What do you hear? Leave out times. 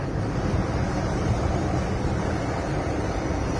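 Steady road and engine noise inside a moving car's cabin.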